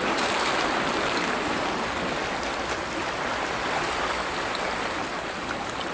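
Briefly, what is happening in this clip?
Calm sea washing and trickling gently over shoreline rocks, a steady soft wash of water, with a few faint light clicks.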